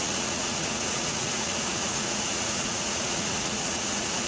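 Pod-and-rail CNC router (1995 Morbidelli Author 504) running, a steady, loud rushing machine noise with a faint high tone.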